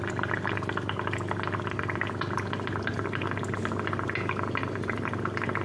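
Water bubbling and trickling: a steady, dense patter of small irregular pops.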